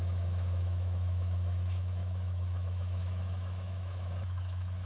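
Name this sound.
diesel engine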